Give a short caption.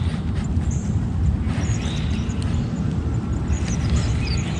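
Birds chirping over a low, steady rumble in the open air, with a few faint clicks.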